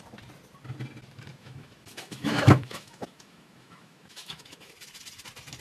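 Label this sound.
brush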